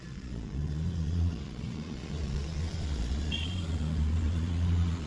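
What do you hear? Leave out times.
Airbus A320-family jet airliner passing overhead, its engines giving a steady rumble mixed with street traffic noise.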